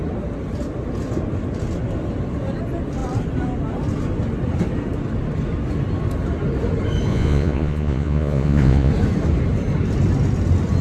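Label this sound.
subway train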